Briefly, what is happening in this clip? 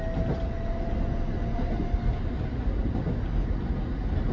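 Kintetsu electric train heard from inside the driver's cab while running.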